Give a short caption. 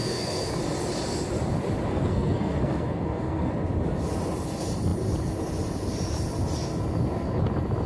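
MEMU electric multiple-unit train running, with a steady rolling rumble from wheels on rails. High-pitched wheel squeal comes and goes.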